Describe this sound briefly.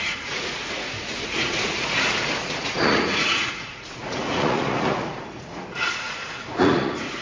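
Building-site clatter from bricklaying work.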